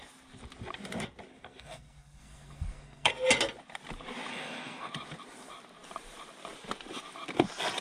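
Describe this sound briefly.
Irregular knocks, clicks and rustling of clothing inside a car's cabin as a hanging camping lantern is handled and moved about.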